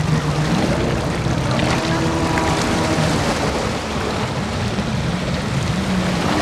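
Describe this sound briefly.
Jet ski engines running and revving over the water, with the hiss of spray and wind.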